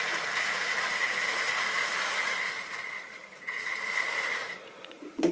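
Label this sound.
model train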